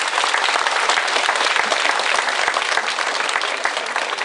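A crowd applauding, many hands clapping at once; the clapping thins out and dies away near the end.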